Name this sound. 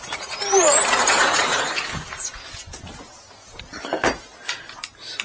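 sliding door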